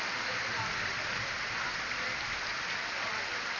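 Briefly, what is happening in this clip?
Torrential rain pouring down onto a waterlogged street, a dense, even hiss that holds steady throughout.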